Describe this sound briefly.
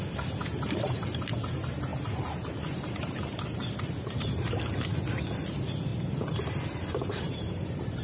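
A knife blade clicking and scraping against blood clam shells a few times as they are pried open, over a steady high-pitched insect chorus and a low steady rumble.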